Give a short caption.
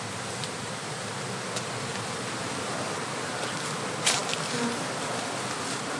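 Swarm of honeybees buzzing as a steady dense hum while their open-air hive is taken apart.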